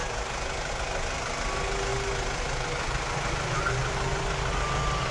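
Street traffic with a vehicle engine running close by, a steady low rumble.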